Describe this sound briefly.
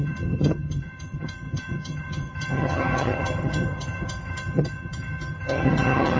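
Grade-crossing bell starting to ring with rapid, even strikes while the horn of an approaching CSX Tier 4 locomotive sounds several long blasts for the crossing. Wind buffets the microphone underneath.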